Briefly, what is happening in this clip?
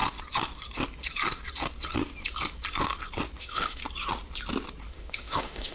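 Ice being bitten and chewed.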